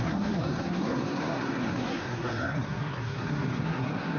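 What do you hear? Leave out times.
A pack of Bomber-class stock cars racing on a short oval track, their engines running together loud and steady, with revs rising and falling as the cars go by. Spectators' voices are mixed in.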